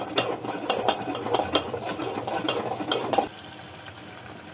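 A spoon stirring and scraping thick tomato masala against a metal pot, a fast run of clicks and scrapes that stops suddenly about three seconds in, leaving a faint steady hiss.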